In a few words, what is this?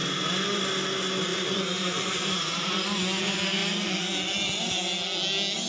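motorcycle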